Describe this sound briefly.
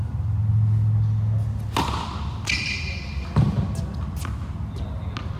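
Tennis balls bouncing and knocking on an indoor hard court, echoing in the hall.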